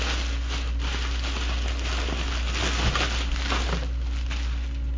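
Plastic bubble wrap rustling and crinkling as it is handled and pulled away by hand, a steady run of small crackles.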